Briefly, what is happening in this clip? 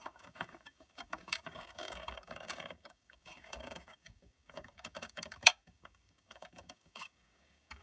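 Hands working in a Razor E100 scooter's plastic battery tray, pulling out wires and plug connectors: irregular clicks, knocks and rustling of plastic and wire.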